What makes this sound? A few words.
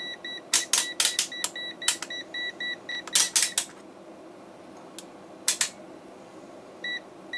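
multimeter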